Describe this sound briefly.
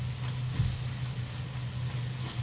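Meat and vegetables sizzling in a frying pan as a metal spatula stirs and tosses them.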